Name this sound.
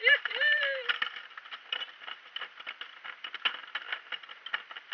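landing net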